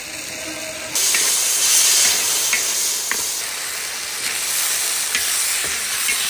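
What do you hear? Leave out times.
Beef and peppers stir-frying in a wok over a wood fire: a loud, steady sizzle with the spatula scraping and clicking against the wok.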